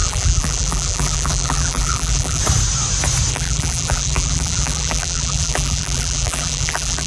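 Gloved hands working at the edge of a flat headstone: quick irregular clicks and scrapes, about three or four a second, with a few louder ones near the end, over a steady high drone of insects.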